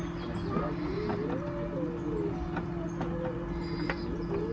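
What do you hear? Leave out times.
Coturnix quail chicks calling, with short chirps and rising-and-falling calls over a steady low hum. A few light clicks.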